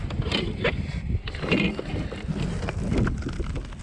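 Wind rumbling on the microphone, with a few short knocks and rustles of a fish and gear being handled in a small boat.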